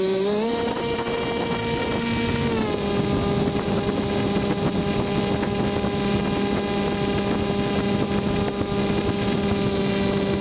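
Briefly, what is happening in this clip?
Model airplane's motor and propeller, heard close from the onboard camera.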